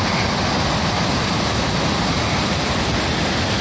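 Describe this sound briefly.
Spokane River whitewater rapids rushing: a steady, even rush of fast water.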